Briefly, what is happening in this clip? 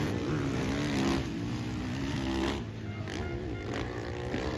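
Sidecar motocross outfits' engines revving hard on the race track, the pitch repeatedly climbing and dropping as they accelerate and shift.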